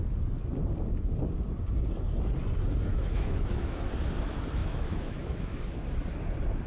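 Wind buffeting the microphone of a camera on a moving bicycle, over a steady hiss of tyres on a wet, slushy road. The hiss swells for a moment around the middle.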